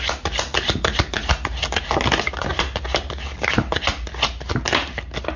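A deck of fortune-telling cards being shuffled by hand: a quick, uneven run of crisp card flicks and snaps, several a second. A sharper slap comes at the very end as cards are put down on the wooden tabletop.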